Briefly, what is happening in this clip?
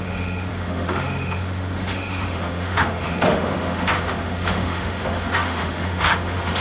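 A demolition excavator's diesel engine runs steadily.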